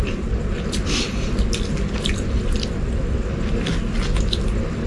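Close-miked chewing of crispy fried chicken dipped in gravy, with a few short crackles scattered through, over a steady low background hum.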